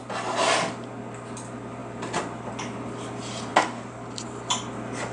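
A knife and fork clicking and scraping against a plate while cutting a piece of chicken, with a few sharp clinks about two, three and a half and four and a half seconds in, over a steady low hum.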